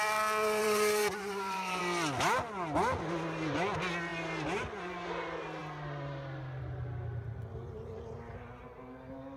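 Honda-powered McLaren MP4 Formula One car's engine running at high revs close by. About two and a half seconds in its pitch dips and jumps back up several times as it goes down the gears, then the note sinks and fades as the car pulls away, rising again faintly near the end.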